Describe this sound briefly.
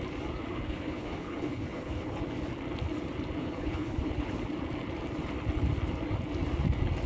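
Bicycle rolling along a paved path: a steady low rumble of tyres and wind on the microphone.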